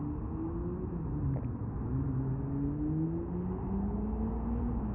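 Traffic on a multi-lane city road: cars and minibuses driving past over a steady low rumble, their engine pitch rising as they accelerate, then dropping away near the end.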